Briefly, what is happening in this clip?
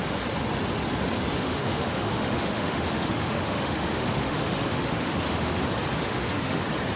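Floodwater rushing, mixed with wind buffeting a phone microphone: a steady, even roar of noise.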